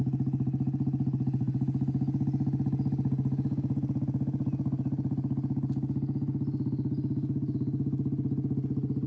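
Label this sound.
motorcycle engine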